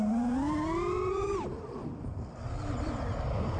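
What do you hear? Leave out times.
The T-Motor F60 Pro II brushless motors and propellers of a Supafly Flipmode FPV quadcopter whining, the pitch swooping up and down with rapid throttle changes.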